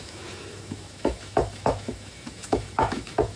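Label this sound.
ink pad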